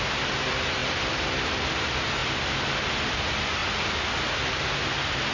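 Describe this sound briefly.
Wall-mounted fan running: a steady rushing noise with a faint low hum underneath.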